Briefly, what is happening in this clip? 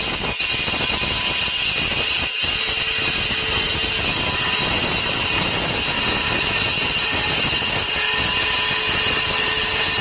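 Handheld angle grinder with a diamond blade cutting porcelain tile: a steady, loud grinding hiss over a thin whine.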